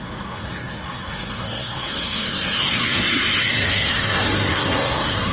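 A vehicle passing by: a rushing noise swells to a peak about halfway through and fades away again, with a sharp click near the end.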